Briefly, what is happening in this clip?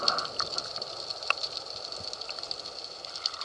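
Underwater ambience picked up by a camera in its housing: a steady high whine over a hiss.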